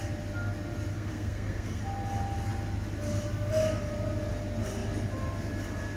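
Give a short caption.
Steady low hum of refrigerated display freezers and supermarket background noise, with faint short tones scattered through it.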